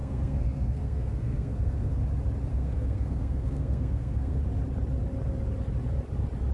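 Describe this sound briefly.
Steady low rumble on the open deck of a moving harbour ferry: the vessel's engine drone and rushing water, with wind buffeting the microphone.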